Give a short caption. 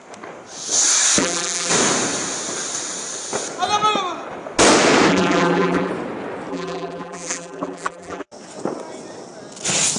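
A ground firework goes off.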